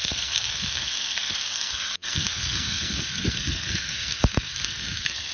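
Olive oil sizzling in a cast iron skillet over hot charcoal as chopped tomato goes in with the onion: a steady crackling hiss. Two sharp knocks come close together about four and a half seconds in.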